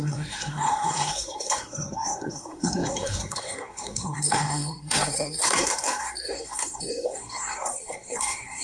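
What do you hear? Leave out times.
Small screwdriver turning a fan screw into the sheet-metal casing of a computer power supply: faint scraping and ticking.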